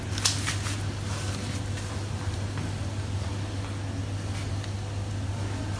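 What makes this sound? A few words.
hum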